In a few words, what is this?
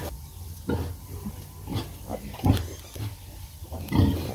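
pig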